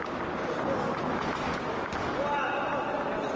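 Voices calling and shouting in a large echoing sports hall, with a few sharp smacks of gloved strikes and kicks landing in a kickboxing bout.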